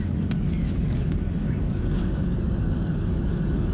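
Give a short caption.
Cabin noise of a Boeing 737-800 rolling down the runway just after landing: a loud, steady roar and rumble.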